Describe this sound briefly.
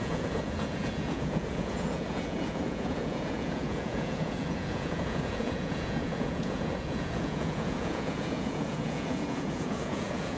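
Freight train cars rolling past at speed close by: a loud, steady rumble and rattle of steel wheels on the rails.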